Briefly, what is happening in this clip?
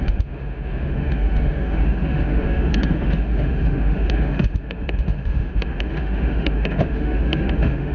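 Wind and road noise on a handlebar-mounted camera as a road bike descends at high speed.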